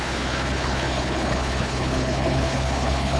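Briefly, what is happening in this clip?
R520 compact wheel loader's diesel engine running steadily as the machine drives through mud.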